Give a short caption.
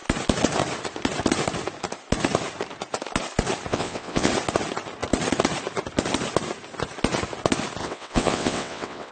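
Fireworks display in full barrage.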